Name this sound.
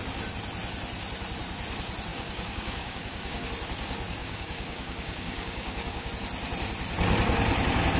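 circular saw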